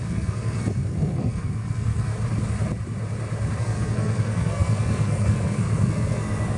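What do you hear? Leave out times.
New Holland CX860 combine harvester working close by as it cuts wheat: a steady low engine drone with a dense hiss of the machinery over it.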